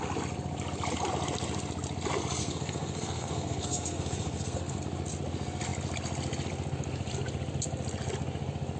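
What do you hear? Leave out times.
Water trickling and lapping with small splashes as a fisherman wades and handles a cast net, over a steady low hum.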